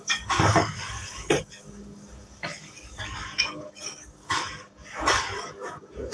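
Lumps of wood charcoal clinking and clattering as they are handled and dropped into small plastic bags, with plastic bags rustling. There is a sharper clatter about six seconds in.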